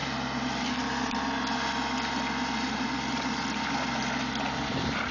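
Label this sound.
tractor engine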